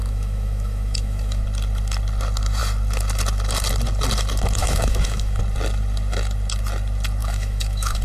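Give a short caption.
Crunching and chewing of a dry, brittle snack, likely a block of uncooked instant noodles, bitten close to the microphone.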